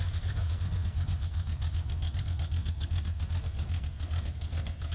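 Car engine idling: a steady low rumble with a fast, even pulsing.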